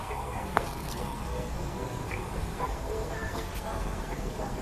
radio playing outside, cheap loudspeakers, may 31, 2008 - Project: "hasenbrot - a private sound diary"